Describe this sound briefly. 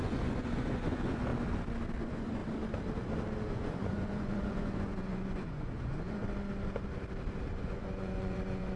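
Kawasaki ZX-10R inline-four with a Graves full titanium race exhaust, running at freeway cruising speed under heavy wind rush.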